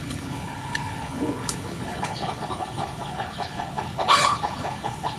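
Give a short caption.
Chickens clucking steadily in a rapid chatter, with several louder calls standing out.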